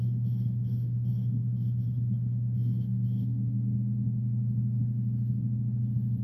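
Steady low electrical hum throughout. Over it, a felt-tip marker squeaks across paper in quick back-and-forth colouring strokes, two to three a second, stopping about halfway through.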